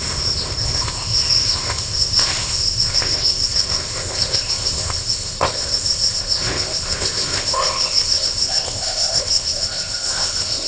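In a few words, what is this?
cricket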